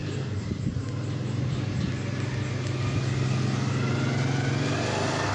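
A motor vehicle's engine runs with a steady low hum. From about one and a half seconds in, its pitch rises and it grows louder, then it eases off near the end.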